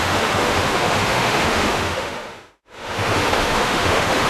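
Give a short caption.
A river rushing steadily over gravel, a loud even wash of water.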